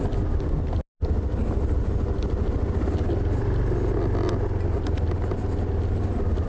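Motorcycle engine running as the bike rolls slowly, under a steady low rumble. The sound cuts out completely for a split second just under a second in.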